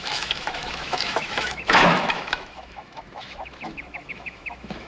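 Hens clucking, with a loud squawk about one and a half seconds in and a quick run of short clucks a little later.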